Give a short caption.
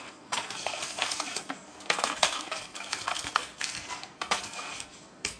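Wire balloon whisk beating semolina cake batter in a plastic bowl: rapid, irregular strokes of the wires scraping and clicking against the bowl.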